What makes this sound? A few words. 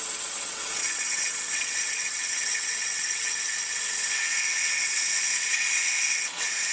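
belt sander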